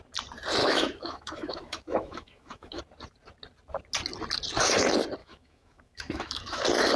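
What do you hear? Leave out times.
Close-miked bites into a juicy watermelon slice and chewing.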